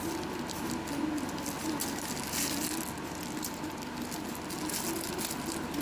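Thick, lumpy date bread batter being scraped and tipped from a plastic container into paper loaf pans with a plastic spatula: soft scraping and small clicks over a steady background hum.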